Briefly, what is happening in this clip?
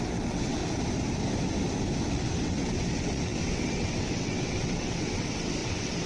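Ocean surf breaking and washing up a flat sandy beach, a steady rushing with a constant high hiss above it.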